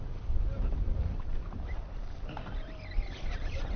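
Wind buffeting the camera's microphone, a loud, uneven low rumble, with faint distant voices about two and a half seconds in.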